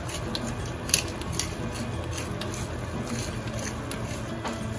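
A pepper mill grinding black pepper over pork belly in a wok, making short crisp crunching clicks at irregular intervals over a low steady hum.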